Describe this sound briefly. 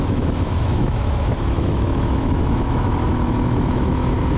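Motorcycle riding at a steady speed: heavy wind buffeting on the microphone over the even drone of the engine.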